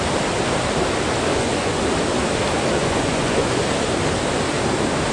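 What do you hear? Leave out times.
River water rushing steadily through a weir, a constant even rush.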